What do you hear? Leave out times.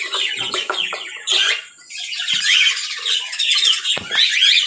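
Many small birds chirping and chattering busily and without pause.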